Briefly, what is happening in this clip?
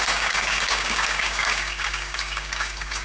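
Congregation applauding.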